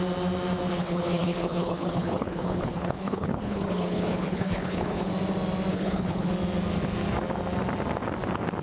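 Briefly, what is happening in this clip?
DJI Phantom quadcopter's motors and propellers buzzing steadily, heard from the camera mounted on it, the pitch shifting as it manoeuvres.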